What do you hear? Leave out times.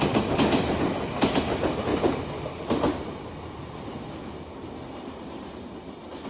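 Red Odakyu 1000 series electric train passing close by.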